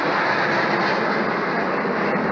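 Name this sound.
jet aircraft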